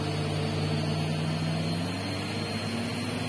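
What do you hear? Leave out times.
Heavy diesel truck engine pulling in low gear, growing louder as the truck approaches and passes. Later, another engine's revs rise in pitch a few times.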